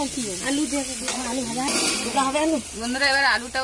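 Chicken sizzling in oil in a large iron karahi while a spatula scrapes and turns it, as the spiced meat is fried down. People's voices talking run over it and are the loudest sound.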